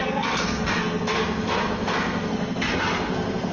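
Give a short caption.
Workshop machinery noise: a steady motor hum with irregular metal knocks and clicks over it.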